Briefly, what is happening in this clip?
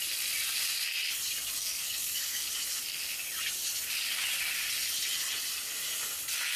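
Water spraying from a garden hose nozzle onto plastic sheeting and a gutted wild boar carcass, hissing and splattering in repeated swells, louder and softer as the stream is moved over the meat.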